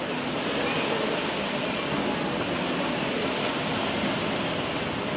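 Many motorboat and jet-ski engines running at speed together with their wake spray, a steady, even wash of noise in which no single engine stands out.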